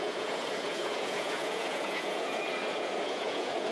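Model train of a streamlined New York Central Commodore Vanderbilt locomotive and tender running past on metal toy-train track: a steady, even rolling rattle of wheels on rail.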